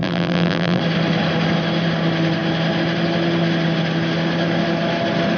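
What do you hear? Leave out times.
John Deere 8600 self-propelled forage harvester chopping standing corn and blowing silage into a truck.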